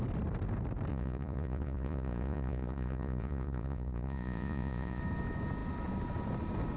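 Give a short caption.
Helicopter in flight heard from on board: steady, loud rotor and engine noise.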